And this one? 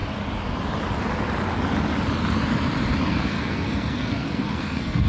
Sound effects > Vehicles
Car driving 4
engine, road, hervanta, outdoor, car, drive, tampere